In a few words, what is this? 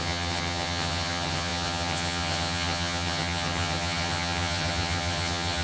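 diesel engine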